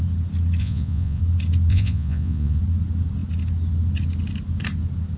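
Small embroidery scissors snipping through fabric: a series of short, quiet cuts, some in quick pairs, as a small leaf shape is cut out.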